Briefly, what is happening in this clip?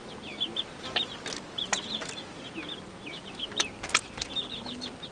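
Chickens cheeping and clucking: a steady run of quick, high, short chirps.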